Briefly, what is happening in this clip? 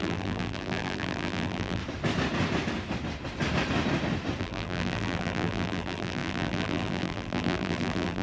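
Loaded CSX coal hopper cars of a freight train rolling past, steel wheels clicking over the rail joints in a steady repeating rhythm over the continuous rumble of the cars.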